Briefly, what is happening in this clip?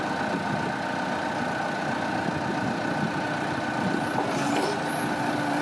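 Massey Ferguson 50HX backhoe loader's diesel engine running under load while the backhoe boom and bucket are worked by the hydraulics.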